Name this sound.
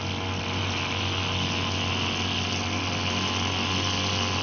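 string trimmer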